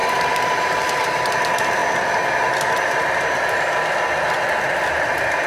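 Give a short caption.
Lionel O-gauge model trains running on three-rail track: a steady hum and whine from the electric motors and rolling wheels, with scattered light clicks from the rail joints.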